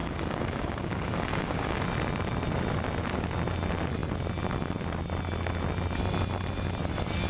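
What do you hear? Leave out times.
DJI Phantom quadcopter's four electric motors and propellers buzzing steadily in flight, heard from the camera riding on it, over a low rumble.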